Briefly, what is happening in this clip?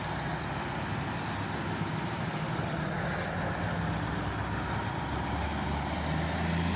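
Heavy diesel lorries, among them a Scania tractor unit, a stainless tanker and a Volvo F-series tractor with a low loader, driving past one after another. Engines are running and tyres are hissing on the road, with the engine note swelling and changing as each lorry passes.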